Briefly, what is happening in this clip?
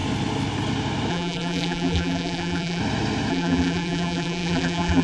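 New Holland 6010 tractor running steadily under load while pulling a straw reaper through wheat stubble, a continuous, even machine drone.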